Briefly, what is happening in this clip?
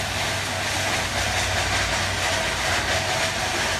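Steady heavy machinery noise: a diesel engine's low drone under a broad, even hiss.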